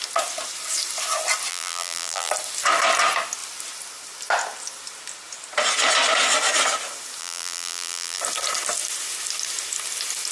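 Sliced garlic sizzling in hot olive oil in a nonstick pan: a faint crackling frying hiss as the garlic starts to infuse the oil. About two and a half and five and a half seconds in there are two louder scraping bursts as the pan is stirred and shifted on the stove.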